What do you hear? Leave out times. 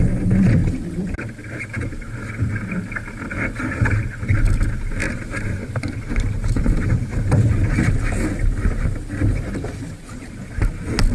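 Laser dinghy under sail: water rushing and splashing along the hull and wind buffeting a deck-mounted camera, in a steady uneven rumble with a few sharp knocks.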